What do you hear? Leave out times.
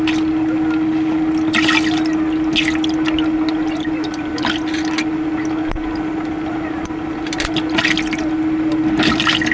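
Hands squeezing and rubbing raw chicken gizzards in a bowl of water to wash them clean: irregular splashing and dripping, over a steady low hum.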